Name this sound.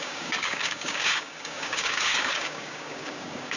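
snow plow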